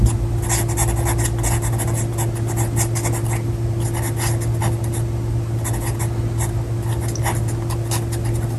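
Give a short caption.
Pencil scratching faintly on drawing paper in many short strokes, over a steady low hum.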